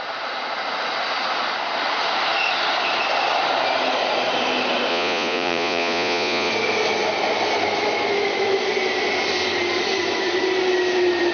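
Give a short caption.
Seibu 2000-series electric commuter train approaching and running past close by, its motors whining in a falling pitch as it slows.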